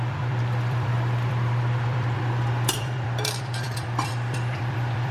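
Chicken stock poured through a small metal sieve into a pan of hot oil, sizzling and bubbling over a steady low hum. A few sharp metal clinks of utensils against the steel pans come about three to four seconds in.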